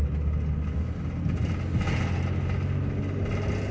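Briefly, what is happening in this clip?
Car engine and tyre noise heard from inside the cabin while driving.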